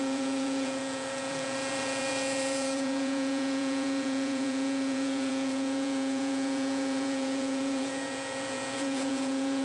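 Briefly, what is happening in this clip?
Electric battery changer's motor running with a steady hum, dipping briefly a few times, as it rolls a forklift battery into the truck's battery compartment.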